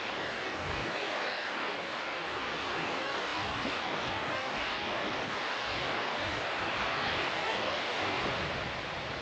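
Surf washing on a sandy beach: a steady, even rush that swells a little through the middle and eases near the end.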